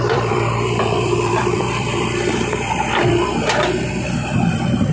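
JCB 3DX backhoe loader's diesel engine running steadily while its backhoe bucket tips red soil into a steel tractor trailer. A few sharp knocks sound as the load lands, the clearest a little after the middle.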